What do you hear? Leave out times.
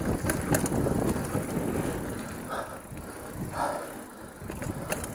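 Mountain bike riding over a dirt singletrack trail.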